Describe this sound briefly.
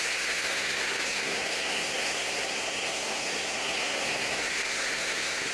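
Two small Nico Super Sprüher silver spark fountains spraying with a steady hiss.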